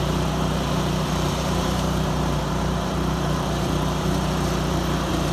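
John Deere riding lawn tractor's engine running at a steady speed while the tractor drives along.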